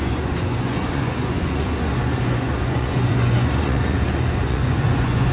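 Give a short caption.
Metra bi-level commuter train rolling close by.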